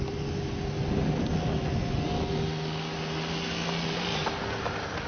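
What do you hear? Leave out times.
A vehicle's engine running under a steady rushing noise.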